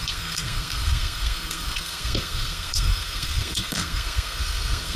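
Scattered small clicks and crackles of a plastic sachet of face primer being handled and opened in the fingers, the sharpest click about four seconds in.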